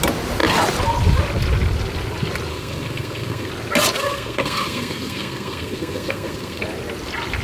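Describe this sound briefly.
A large pot of rice soup bubbling at the boil while a metal ladle stirs and now and then knocks against the pot and wok.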